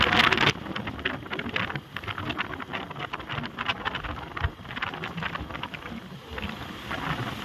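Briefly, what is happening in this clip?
Wind rushing over the camera's microphone on a moving motorcycle, with tyre and road noise beneath.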